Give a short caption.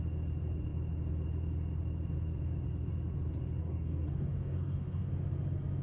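Diesel engine of a JR Shikoku 2700 series railcar running hard under acceleration, heard from inside the passenger cabin.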